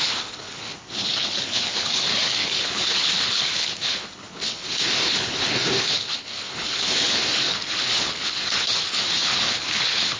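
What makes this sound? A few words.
bubble wrap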